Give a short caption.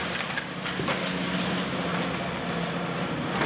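Cat 352F demolition excavator's Cat C13 diesel running steadily under hydraulic load, while its long-front boom crushes concrete from the upper floors of a building. There is continuous crunching and crackling of breaking concrete and debris clattering down.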